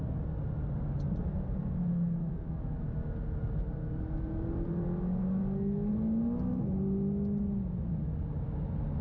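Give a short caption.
McLaren 570GT's twin-turbo V8 under way, heard from inside the cabin.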